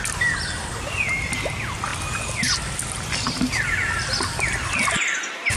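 Water splashing and lapping as macaques swim and paddle in a pond, with scattered small clicks. Over it, repeated short high calls fall in pitch, several in every second or two. The sound drops out briefly about four and a half seconds in.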